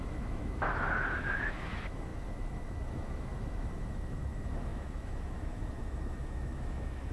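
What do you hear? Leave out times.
Cessna 172 cockpit noise during the landing rollout: the engine near idle and the airframe rumbling steadily over the runway.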